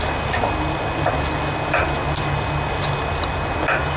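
A metal hand tool clicking and clinking against the rocker arms of a 16 hp Briggs & Stratton single-cylinder OHV engine after the valve lash adjustment: about seven sharp, irregularly spaced clicks.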